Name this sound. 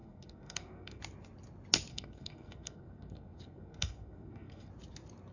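3D print support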